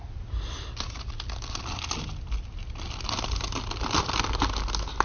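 Clear plastic kit bag crinkling and crackling as hands handle it and pull it open, picking up about a second in and getting busier toward the end.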